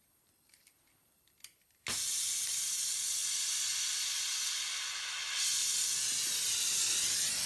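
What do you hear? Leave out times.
Gas brazing torch burning with a steady hiss while brazing a cracked stainless-steel exhaust bellows with filler rod. After a couple of faint clicks.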